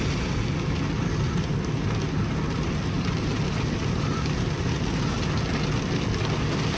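Heavy rain falling on a car's roof and windshield, heard from inside the cabin as a steady patter over a low hum.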